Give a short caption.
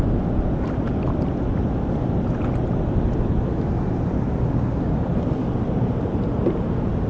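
Steady low rush of turbulent river water churning below a dam, mixed with wind on the microphone, with a few faint ticks.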